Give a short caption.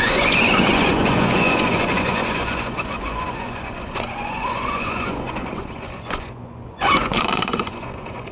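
Traxxas Summit RC truck's electric motor and drivetrain whining over tyre noise on asphalt, as heard from a camera mounted on the truck.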